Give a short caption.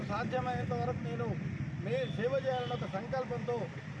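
A man speaking continuously in Telugu over a steady low rumble of engine or street traffic noise.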